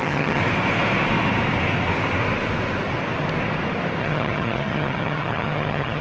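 Jet engines of an Icelandair Boeing 757 on final approach: a steady jet rush that slowly fades as the airliner flares over the runway, just before touchdown.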